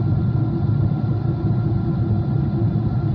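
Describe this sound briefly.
Cabin noise of a Boeing 777-200 in flight: the steady drone of its twin jet engines and the airflow, a deep rumble with a few steady whining tones above it.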